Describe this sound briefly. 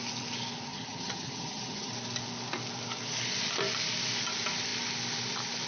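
Food sizzling and frying in a hot pan, with sharp clicks of a utensil against the pan.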